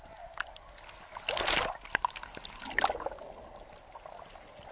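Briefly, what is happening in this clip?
Sea waves sloshing and splashing over a camera at the water's surface as it dips in and out of the water, with many sharp splashes and knocks.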